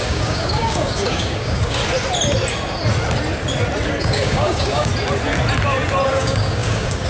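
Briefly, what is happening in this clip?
Indoor basketball game sounds: a ball bouncing on a hardwood court, sneakers squeaking and voices of players and spectators echoing in a large gym.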